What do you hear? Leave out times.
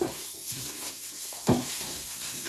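Dried shrimp being put into a bowl of flattened rice flakes: faint rustling with a few soft knocks against the bowl.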